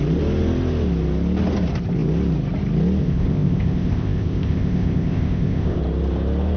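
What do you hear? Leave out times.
Side-by-side UTV engine running at low road speed, its pitch rising and falling again and again as the throttle is worked over rough trail.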